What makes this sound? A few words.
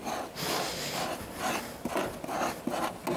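pumice stone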